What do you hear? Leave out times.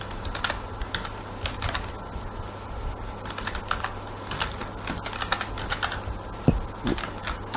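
Typing on a computer keyboard: irregular key clicks with a few louder keystrokes, over a steady low hum.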